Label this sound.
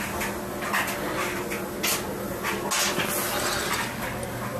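handling noise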